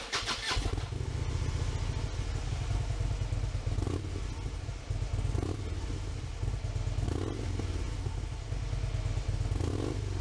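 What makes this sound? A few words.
motorcycle exhaust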